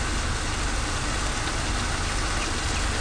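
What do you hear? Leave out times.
Onion-tomato masala sizzling steadily in oil in a pan. Its water has cooked off, and the masala is now frying in the added oil.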